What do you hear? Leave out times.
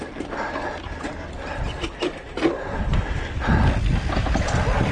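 Mountain bike ridden fast downhill over rough ground, heard from the rider's GoPro: wind buffeting the microphone with the bike rattling and knocking.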